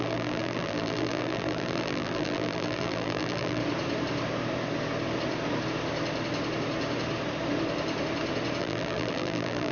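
Steady hum of a running motor, with a few faint ticks.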